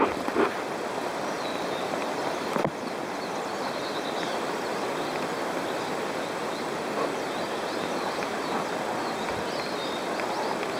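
Outdoor ambience: a steady background hiss with faint, scattered bird chirps, a few soft knocks at the very start and one sharp click about two and a half seconds in.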